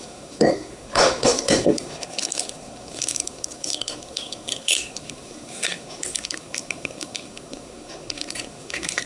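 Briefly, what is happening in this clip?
A raw egg cracked on the rim of a ceramic bowl.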